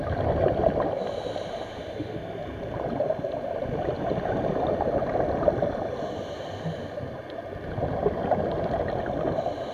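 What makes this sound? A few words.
water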